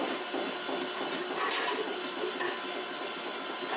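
KitchenAid Artisan stand mixer running steadily with its whisk attachment, beating egg yolks into the mix. A spatula in the bowl makes a short clatter about one and a half seconds in and a click about a second later.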